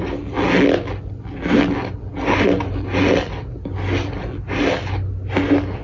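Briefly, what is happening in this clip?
A chunk of compressed cornstarch bitten and crunched.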